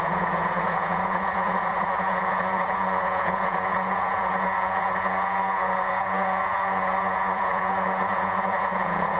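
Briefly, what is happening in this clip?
Blade 350 QX quadcopter's four electric motors and propellers running in flight, heard from a camera mounted on the craft: a loud, steady drone-and-whine whose pitch wavers slightly now and then as the motors change speed.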